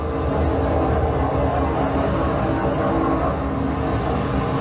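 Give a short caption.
Steady rumble of a vehicle running, continuous and unbroken.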